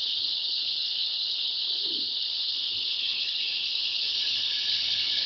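Cauliflower florets and potato pieces frying in oil in a metal pan, a steady, even sizzle.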